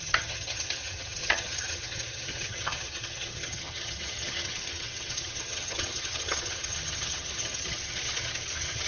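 Homemade butter sizzling as it is spread over the hot plate of an electric sandwich maker: a steady hiss, with a few light clicks about half a second, a second and a half, three seconds and six and a half seconds in.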